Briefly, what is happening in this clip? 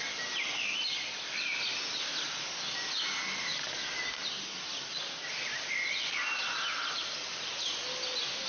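Outdoor ambience: a steady background hiss with many short bird chirps and calls scattered throughout.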